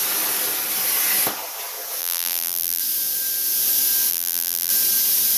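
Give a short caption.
CNC plasma cutter torch hissing as its arc pierces and cuts holes in 1/4-inch steel plate.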